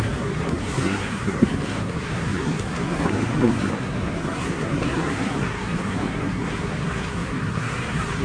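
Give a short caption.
Wind buffeting the microphone: a steady low rumble with small gusts.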